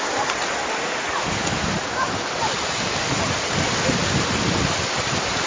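Wind buffeting the phone microphone in low, irregular gusts over a steady rushing hiss.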